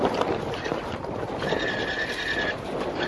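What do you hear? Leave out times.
Wind and water rushing aboard a sailboat under sail.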